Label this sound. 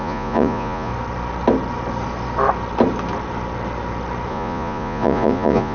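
clicks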